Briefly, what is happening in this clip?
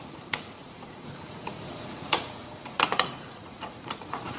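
Irregular clicks, taps and knocks from hands handling a Simplex horn strobe's plastic housing and its wires during installation.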